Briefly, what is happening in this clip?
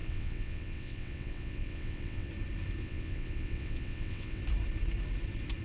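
Cabin noise of a jet airliner taxiing just after landing: a steady low rumble of wheels and engines, with a faint constant whine above it.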